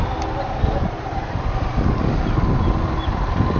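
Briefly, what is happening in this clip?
Yamaha MT-15 motorcycle being ridden, with strong wind buffeting on the microphone over the engine and road noise.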